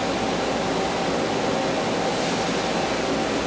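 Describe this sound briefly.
Doosan PUMA TT1800SY twin-spindle, twin-turret CNC turning center running while machining: a steady mechanical hum with several steady tones, and a couple of faint ticks.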